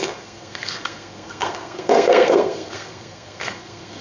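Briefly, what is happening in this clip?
Scattered light knocks and rustles of things being handled.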